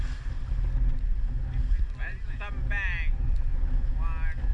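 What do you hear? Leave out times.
Small aluminium fishing boat under way through choppy sea: a steady motor whine over a heavy rumble of wind on the microphone and the hull slapping the waves.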